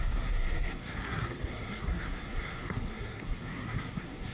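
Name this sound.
wind noise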